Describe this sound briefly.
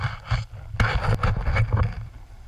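Wind buffeting an action camera's microphone on a run down a snowy slope, with a steady low rumble.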